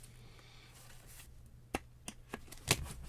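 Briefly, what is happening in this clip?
Trading cards in plastic sleeves and top loaders being handled and set down on a mat: plastic rustling and crinkling with scattered light clicks, over a faint steady low hum.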